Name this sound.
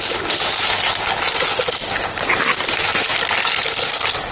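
paper towel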